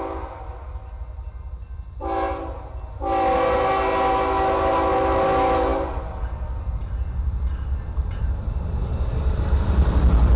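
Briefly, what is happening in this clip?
BNSF diesel locomotive's multi-note air horn sounding a long blast, a short one and a long one.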